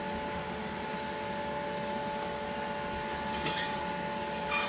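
A cloth rubbing along the chrome rails of a heated towel radiator, with two short squeaky strokes near the end, over a steady background hum.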